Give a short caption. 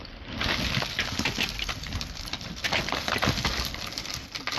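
Hand digging and clearing of dry packed earth on a mud-and-timber roof: shovel blades scraping and chopping into the dirt, clods and rubble falling and clattering, and irregular knocks against the wood. One sharp knock stands out late on.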